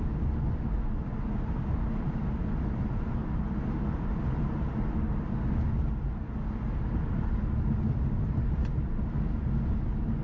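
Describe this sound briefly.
Car driving on city streets: a steady low rumble of road and engine noise.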